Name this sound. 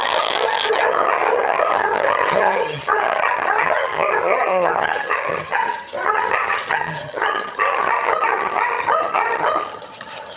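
dogs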